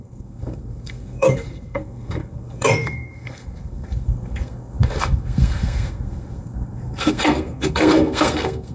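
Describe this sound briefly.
A steel jack stand being handled and set under a raised Ford F-150.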